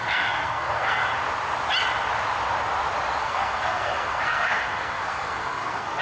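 A dog giving four short, high-pitched barks, spaced irregularly, with the third the loudest.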